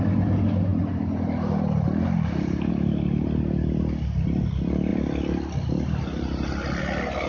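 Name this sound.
truck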